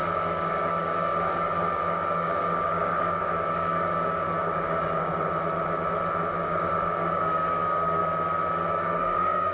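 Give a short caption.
Blade 350 QX quadcopter's electric motors and propellers running in flight, picked up by the camera mounted on the drone.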